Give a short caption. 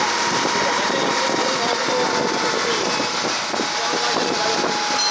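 A boat engine running steadily under way, with indistinct voices over it.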